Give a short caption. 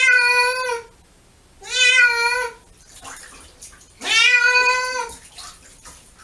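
A cat meowing loudly over and over in distress at being bathed.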